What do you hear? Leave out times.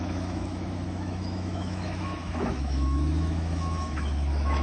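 Komatsu D65PX crawler bulldozer's diesel engine running under load as it pushes soil and brush, a steady low drone.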